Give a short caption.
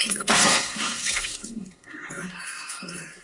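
Milk being poured in a stream into a steel pot of hot payasam, hissing and splashing as it lands.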